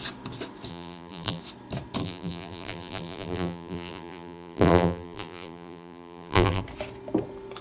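Plastic containers and caps handled on a countertop: scattered light clicks and knocks, with two heavy thumps, one about five seconds in and one about a second and a half later.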